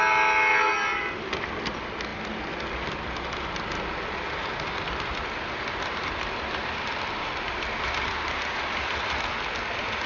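MTH RailKing O-gauge CSX ES44AC locomotive's Proto-Sound 3 horn sounding a loud multi-note blast that cuts off about a second in. Then the steady running noise of the model train rolling along the shelf track, with light clicks of its wheels as the freight cars pass.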